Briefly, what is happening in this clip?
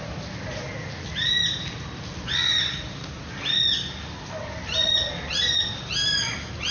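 A bird calling over and over.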